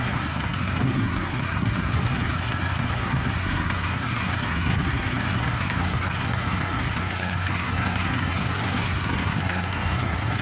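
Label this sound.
tractor engine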